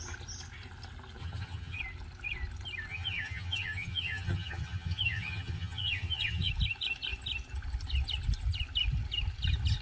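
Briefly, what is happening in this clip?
Northern mockingbird singing: a long string of varied phrases, each note pattern repeated several times before switching. Under it runs the steady splash of a pond waterfall spillway fed by the pond pump, with occasional low rumbles.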